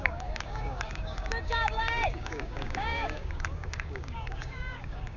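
Outdoor youth soccer game: raised calls and shouts from players and spectators, with a string of short knocks and footfalls of players running on the field over a steady low rumble.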